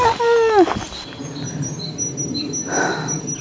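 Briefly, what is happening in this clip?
Garden ambience: small birds chirping in short, repeated high notes over a steady low hum.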